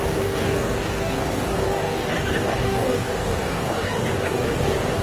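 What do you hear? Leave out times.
Steady food-stall background noise.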